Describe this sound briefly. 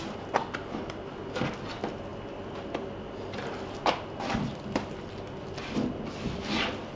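Sticky, high-hydration pinsa dough being scraped from a glass bowl and folded and shaped by hand on a wooden counter: wet squishing and slapping.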